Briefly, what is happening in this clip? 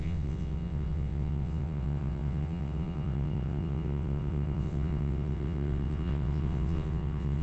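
City bus in motion, heard from inside the cabin: a steady low drone of drivetrain and road noise.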